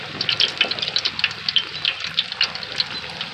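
Battered walleye frying in hot grease in an electric skillet: a steady sizzle with frequent sharp pops and crackles.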